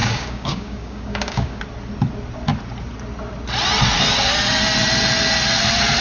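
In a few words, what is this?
cordless drill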